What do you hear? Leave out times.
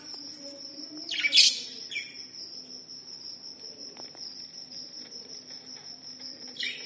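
Caged budgerigars giving short chirps in scattered bursts, about seven of them, over a steady high-pitched tone.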